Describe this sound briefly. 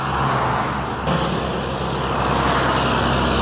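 Highway traffic passing close by: cars going by with tyre hiss and engine hum.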